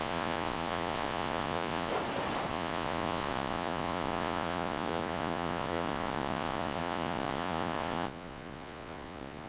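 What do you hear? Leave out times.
Rushing whitewater of a forest creek, a loud steady roar of water over rocks.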